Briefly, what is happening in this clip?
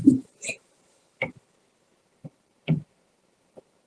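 A few scattered light clicks and knocks at uneven intervals.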